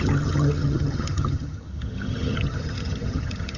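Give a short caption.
Underwater sound picked up through a camera housing.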